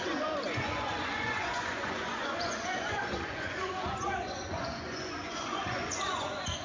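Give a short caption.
Spectators in a gym talking and calling out over one another during a basketball game, with an echo from the large hall.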